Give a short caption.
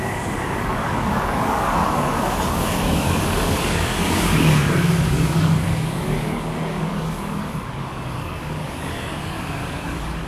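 Road traffic on a city street: several vehicles pass, their engine noise swelling and fading.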